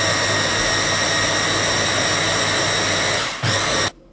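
Electric hand blender running steadily as it purees raw liver and eggs into batter. It stops about three and a half seconds in, runs again for a moment, then cuts off.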